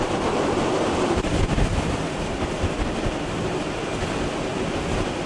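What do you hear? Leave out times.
Strong blizzard wind blowing and buffeting the microphone.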